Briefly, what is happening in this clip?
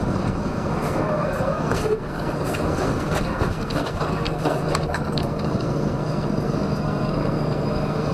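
Steady drone of a semi truck running at highway speed, heard from inside the cab: the hum of its 625 hp Caterpillar diesel engine mixed with road and tyre noise.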